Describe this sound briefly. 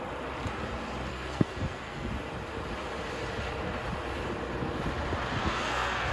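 A motor-driven machine running steadily.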